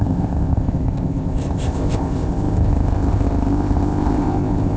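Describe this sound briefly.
Motorcycle engine running under way, its note rising and falling with the throttle.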